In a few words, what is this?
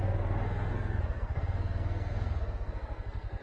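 motorcycle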